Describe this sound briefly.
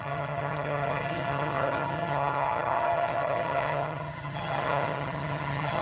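Norfolk Southern EMD SD70ACe locomotive #6920 sounding its horn in long blasts.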